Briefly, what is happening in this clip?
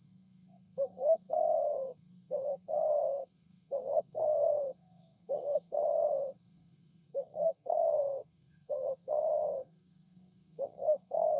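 Spotted dove cooing.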